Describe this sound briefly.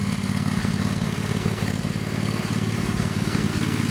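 Poulan Pro riding lawn mower engine running steadily.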